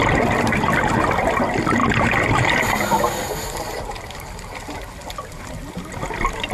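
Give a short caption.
Scuba diver breathing through a regulator underwater: a short hiss on each inhale.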